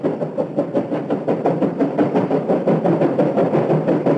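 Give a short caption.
Steam locomotive working with rapid, evenly spaced exhaust chuffs.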